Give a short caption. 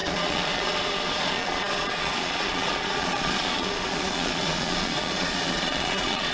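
Massey Harris 744 tractor's Perkins six-cylinder diesel running steadily, belt-driving a circular saw bench.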